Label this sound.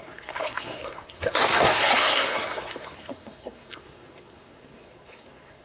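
pool splash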